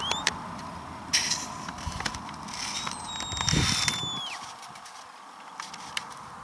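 Shepherd's whistle commands to a working sheepdog: a short rising whistle about half a second in, then a longer held whistle that falls in pitch at its end, around three and a half seconds in. Scattered sharp clicks and short rushes of hiss come through as well.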